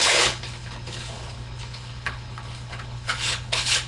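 Brown shopping-bag paper rustling loudly in the hands at the start. Near the end, a run of short scrubbing sounds as hands rub glued paper strips flat onto cardboard.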